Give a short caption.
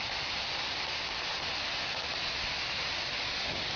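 Heavy rain pouring steadily in a thunderstorm, with thunder rumbling low underneath.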